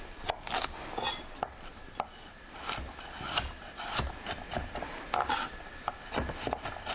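Rada French chef's knife chopping carrots on a wooden cutting board: repeated sharp knocks of the blade through the carrot onto the board, spaced out at first and coming quicker, about three or four a second, from about halfway as the carrot is diced.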